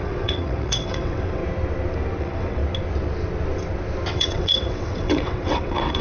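Steel spoon clinking against a glass jar and a stainless steel pan: a few light clinks, with a quick cluster near the end, over a steady low hum.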